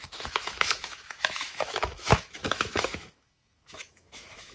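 A paper instruction leaflet being unfolded and handled, rustling and crinkling in a run of quick crackles that stops about three seconds in.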